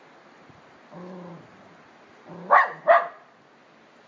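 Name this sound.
dog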